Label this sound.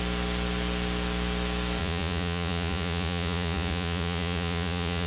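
mains hum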